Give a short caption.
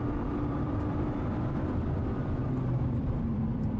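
Nissan R35 GT-R's twin-turbo 3.8-litre V6 heard from inside the cabin at speed on a race track, over steady tyre and road noise.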